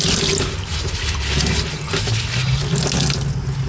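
Tap water running and splashing into a plastic utility sink as a foam air filter is squeezed and rinsed under it, washing soap and petroleum solvent out of the foam. The splashing comes and goes unevenly as the filter is worked.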